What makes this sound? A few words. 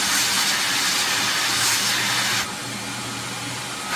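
hot air gun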